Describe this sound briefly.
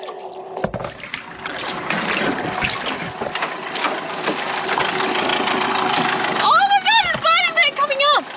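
Water splashing and sloshing against the side of a small aluminium boat.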